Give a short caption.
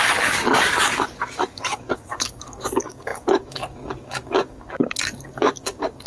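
A person chewing and crunching crispy fried food close to the microphone: a steady run of crisp cracks and mouth sounds.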